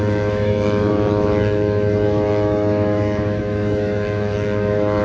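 A cruise ship's horn sounding one long, steady blast: a deep, low note rich in overtones that comes in suddenly.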